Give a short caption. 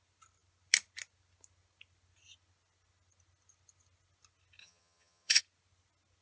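Sharp clicks of a steel wire-twisting instrument against wire and a plastic demo tool as the wire is twisted.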